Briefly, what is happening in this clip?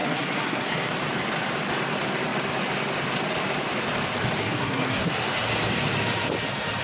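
Belt-driven circular sawmill running steadily.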